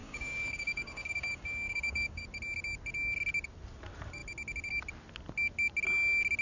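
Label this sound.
pinpointer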